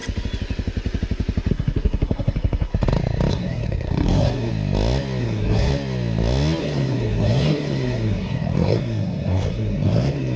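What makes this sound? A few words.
motorcycle engine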